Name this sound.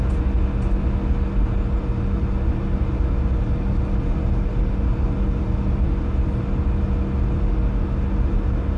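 machine hum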